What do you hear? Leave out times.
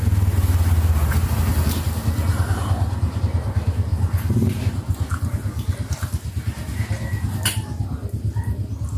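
A motorcycle engine running close by with a low, rapidly pulsing drone.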